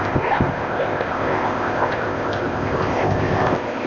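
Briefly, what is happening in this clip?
City street traffic: cars and trucks passing on the road, with engine and tyre noise.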